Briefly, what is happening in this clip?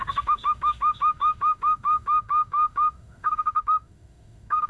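Female zebra dove (perkutut) call used as a lure.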